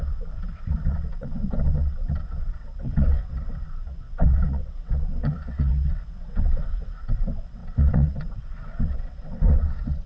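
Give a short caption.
Wind buffeting the microphone in an uneven, gusty rumble, with water slapping against the inflatable boat's tubes.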